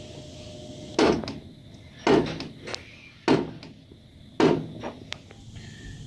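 Stripped-out Andersen casement window crank operator popping as the crank handle is turned: four loud, sharp pops about a second apart, with a couple of fainter clicks between. The popping is the sign of stripped operator gears, an operator that is broken and needs replacing.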